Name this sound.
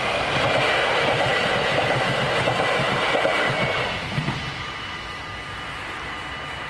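crossing bells, train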